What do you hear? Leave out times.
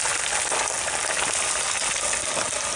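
Bacon and eggs frying in a pan: a steady, crackling sizzle of hot fat.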